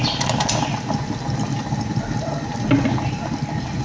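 Pot of vegetable broth boiling, a faint bubbling hiss, with a sharp click about half a second in and a softer one about two and a half seconds in.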